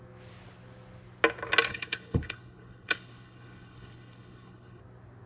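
Light handling noises over a faint steady hum: a quick cluster of clinks and rattles about a second in, a dull thump just after, then a few faint single clicks.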